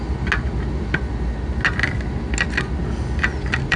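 Handling noise: about eight light, sharp clicks and taps at irregular intervals as a paper carrier strip of surface-mount resistors is turned over against a circuit board.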